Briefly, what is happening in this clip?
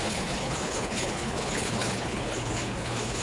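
Tatra tram running along the track.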